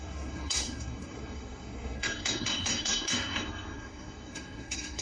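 A steel slotted spatula clinking against metal kitchenware, knocking off the fried spices: one click, then a quick run of about eight ringing clinks about two seconds in, with a few more near the end. The struck metal rings on after the taps.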